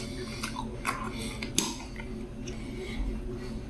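A fork clinking and scraping against a plate, a handful of light knocks and scrapes.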